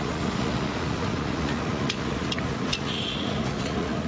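Bhatura deep-frying in a kadhai of hot oil, sizzling over a steady low rumble, with a few sharp clicks in the second half.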